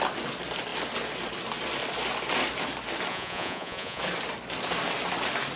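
Crinkly snack chip bags rustling and crackling as they are handled and emptied, with chips spilling out.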